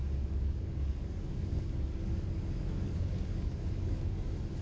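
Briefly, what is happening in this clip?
Inside a moving long-distance coach: a steady low engine and road rumble with a constant hum.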